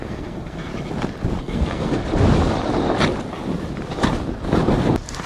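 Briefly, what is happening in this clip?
Backcountry skis sliding and carving over snow on a downhill run, with wind rushing over the camera's microphone.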